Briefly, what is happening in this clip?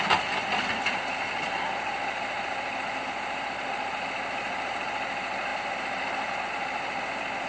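Heavy diesel engine idling steadily.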